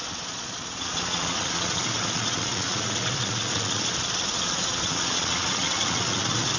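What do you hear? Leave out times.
Caterpillar 966F wheel loader's diesel engine working under load, its revs rising and falling in stretches as the loader digs into crushed stone and lifts its bucket.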